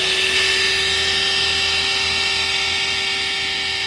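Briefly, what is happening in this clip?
Devil X360 electric RC helicopter on a 3-cell battery spooling up.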